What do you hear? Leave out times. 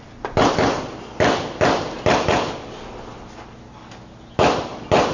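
Gunshots from other shooters on the range: about a dozen in quick, irregular succession, each trailing off in echo.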